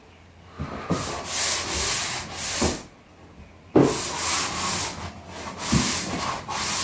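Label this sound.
sanding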